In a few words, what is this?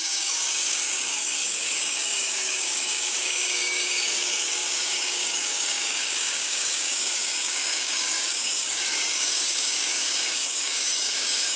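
angle grinder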